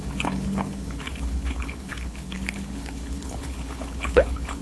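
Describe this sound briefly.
Close-up eating sounds of knife-cut noodle soup.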